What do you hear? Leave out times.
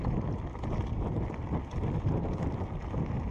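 Trek Slash 8 mountain bike rolling down rocky singletrack: tyres running over loose stones with frequent short knocks and rattles, under heavy wind noise on the microphone.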